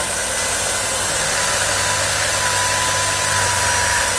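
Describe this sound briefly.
Automated drilling unit running a 1/4-inch double margin drill through a carbon-fibre and 7075 aluminium stack at about 2,960 rpm, with a vacuum hose at the cutter: a loud, steady motor and cutting noise.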